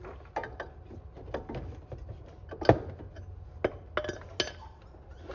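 Sharp metal clinks and knocks from a hammer and hand tools against a car's disc brake caliper and bracket, about eight in all, the loudest about three seconds in.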